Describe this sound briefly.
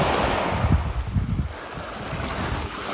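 Small waves washing onto a pebble beach on a calm sea, with wind buffeting the microphone.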